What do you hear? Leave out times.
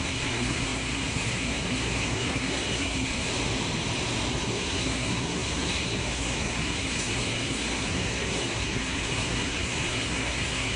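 Steady, even drone of an indoor air-conditioning and ventilation system.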